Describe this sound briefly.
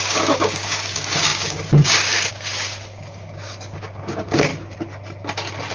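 Trading card packaging being handled and opened: a box lid and foil card packs torn open and crinkled, with sharp clicks and knocks from the packaging on the table, over a low steady hum.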